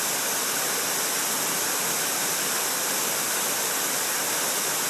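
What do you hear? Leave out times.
Waterfall on a small brook pouring over a rock ledge into a pool: a loud, steady rush of falling water.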